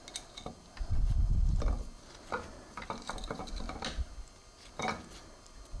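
Scattered light metallic clicks and clinks of a camshaft and its cam chain being set into a 600cc motorcycle engine's cylinder head, with a low muffled rumble about one and a half seconds in.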